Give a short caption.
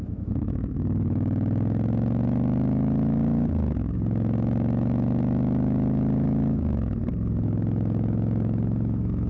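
Triumph Scrambler 1200 XC's 1200 cc parallel-twin engine accelerating.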